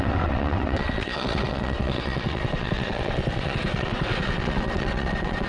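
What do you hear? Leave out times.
Helicopter flying close by, its rotor beating rapidly and steadily.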